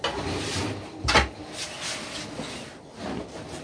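Fabric rustling softly as a length of cloth is handled and spread over a wooden cutting table, with a click at the start and a single louder knock about a second in.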